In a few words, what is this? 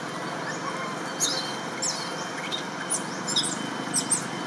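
monkey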